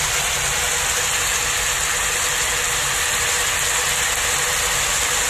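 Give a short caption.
Thickened fish-sauce glaze sizzling steadily in a frying pan around pieces of fried tuna.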